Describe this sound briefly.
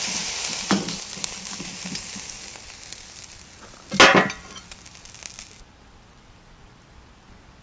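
Tomahawk ribeye steak sizzling on a grill grate over hot charcoal, at the direct-heat searing stage of a reverse sear. The sizzle is faint.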